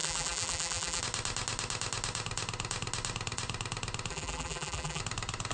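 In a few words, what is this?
electric spark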